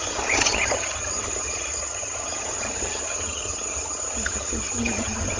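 Steady high-pitched insect chorus, with a couple of short chirps in the first second and a low steady hum coming in near the end.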